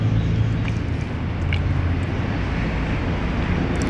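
Steady low rumbling background noise with a few faint ticks; no meowing.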